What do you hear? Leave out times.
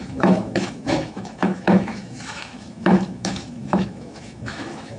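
Plastic dough scraper and hand chopping and folding sticky sweet-bread dough, lard and margarine into flour on a countertop.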